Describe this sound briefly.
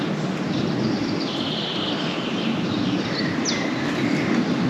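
Songbirds singing.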